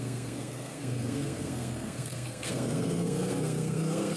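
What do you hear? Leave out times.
Kitchen knife cutting a lemon in half on a plastic cutting board, with a few sharp taps and clicks.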